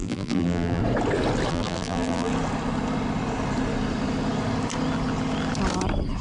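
Boat's trolling motor running steadily for about five seconds, then switched off, with a few sharp clicks near the end.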